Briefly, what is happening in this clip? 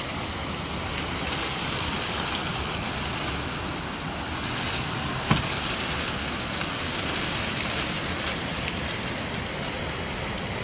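Rushing water of a waterfall and stream, a steady, even noise.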